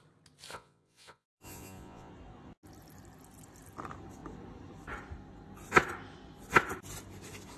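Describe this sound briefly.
A kitchen knife slicing a red chili on a wooden chopping board, the blade knocking sharply on the board several times.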